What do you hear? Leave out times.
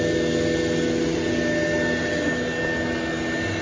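CNC router running with its 250 m³/h vacuum hold-down pump: a steady machine drone with several held whining tones, one of them high-pitched, whose pitches shift a few times.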